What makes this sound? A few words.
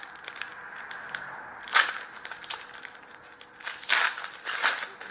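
card pack wrapper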